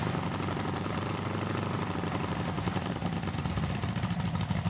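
Small carburetted engine on a test stand running loudly with a rapid, even firing beat.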